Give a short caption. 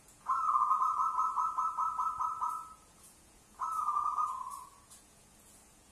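Zebra dove cooing.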